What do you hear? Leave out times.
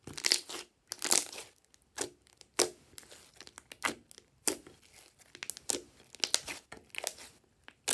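Thick slime being stretched, lifted and pressed by hand in a glass dish, giving sharp sticky pops and crackles.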